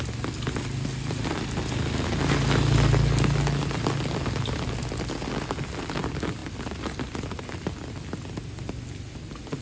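Steady rain falling on a wet road and leaves, with scattered drops ticking. About two and a half seconds in, a motorbike engine swells as it passes close and then fades.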